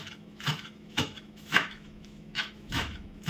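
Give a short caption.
Kitchen utensil sounds: a spoon scraping and tapping coarsely ground onion and green chilli out of a steel mixer jar into a steel bowl, in quick clusters of knocks.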